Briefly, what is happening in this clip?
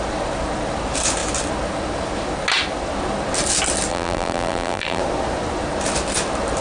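Go stones clicking: a hand rummaging in a bowl of stones and setting stones down on a wooden go board, a scattered series of sharp clicks over a steady background hum.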